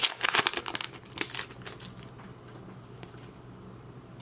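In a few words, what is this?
foil wrapper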